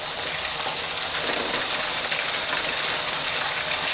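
Sheets of paper rustling and crinkling as they are leafed through, over a steady faint hiss.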